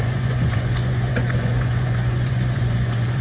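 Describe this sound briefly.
Tortilla chips frying in hot oil in a skillet, a steady sizzle, with a few light clicks of metal tongs against the pan as the pieces are turned. A steady low hum runs underneath.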